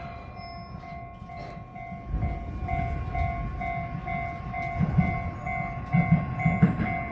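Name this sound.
train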